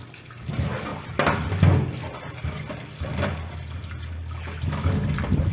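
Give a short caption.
Tap water running into a stainless steel sink as peeled potatoes are rinsed under it, with several knocks from potatoes and a saucepan handled in the sink.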